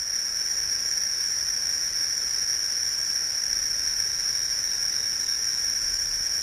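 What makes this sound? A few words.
cricket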